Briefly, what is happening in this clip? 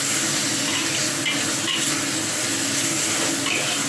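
Ground spice paste with lemongrass stalks sizzling in oil in a black wok on low heat while a metal spatula stirs it.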